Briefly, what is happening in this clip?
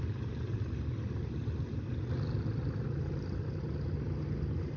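Passenger train pulling out of a station, its coaches rolling past with a steady low rumble of wheels on the rails.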